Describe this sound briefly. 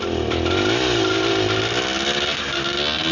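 1973 Sno-Tric SC 20-2 snowmobile engine running under way, its pitch rising and falling as it is revved up and down.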